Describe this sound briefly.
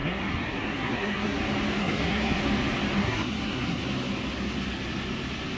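Paris Métro line 4 MP89 rubber-tyred train running, heard from inside the car.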